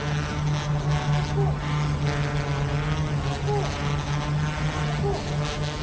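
Zero Zero Robotics Falcon V-shaped twin-rotor drone hovering: a steady low propeller hum.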